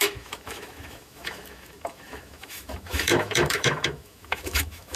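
Metal motor clamp in an RV furnace being worked by hand down over the blower motor's electrical plug: scattered clicks and scrapes of metal and plastic, with a sharp click at the start and a quick run of knocks about three seconds in.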